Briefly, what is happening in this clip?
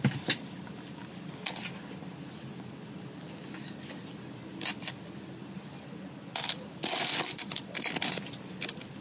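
Plastic LEGO bricks being handled and fitted: scattered sharp clicks and short rattles.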